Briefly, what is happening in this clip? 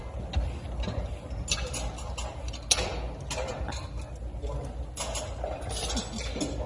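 Scattered clinks of cutlery and dishes at dinner tables, over a low steady hum.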